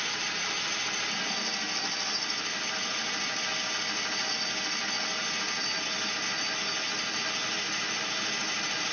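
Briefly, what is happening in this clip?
Metal lathe running under power while a tool bit turns down the outside of a metal tube: a steady whine from the machine over the hiss of the cut, unchanging throughout.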